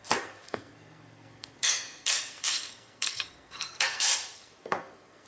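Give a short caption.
Hand-held wheel glass cutter scoring textured art glass along a cardboard template, a high gritty hiss, with sharp snaps and clinks in between as the glass is broken along the score and the pieces are handled.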